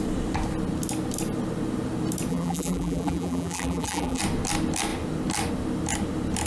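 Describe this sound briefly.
Computer mouse clicking: scattered single clicks.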